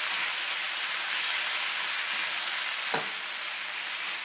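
Kale and sliced Chinese sausage sizzling steadily in hot oil in a stainless steel wok as they are stirred with a spatula, with one sharp knock about three seconds in.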